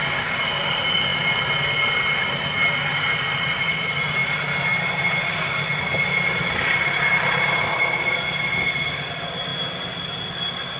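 GE diesel-electric freight locomotives, a class 33 (U20C) with two class 35s (U15C), working under power as the train pulls away, with a steady high whine over the engine sound. It fades from about eight and a half seconds in as the train draws off.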